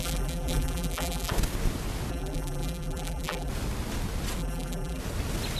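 Small hand brush sweeping dust off the tailgate and rear bumper of a four-wheel drive, with a few short, sharp strokes, one stronger than the rest in the middle.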